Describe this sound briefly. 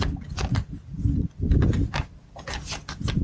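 A tarot deck being shuffled by hand.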